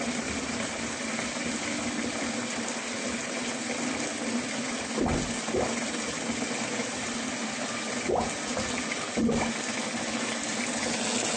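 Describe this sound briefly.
Kitchen tap running steadily into a stainless steel sink of soapy dishwater, with a few short dull knocks along the way.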